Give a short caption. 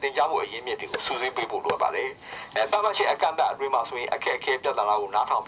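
A person speaking continuously, in speech the recogniser could not make out. It is heard through a laptop's speaker as the recorded narration of a slide presentation.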